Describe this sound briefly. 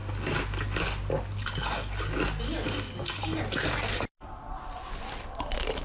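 Close, dense crunching and crackling as frozen ice is bitten and chewed, first ice balls packed with seeds.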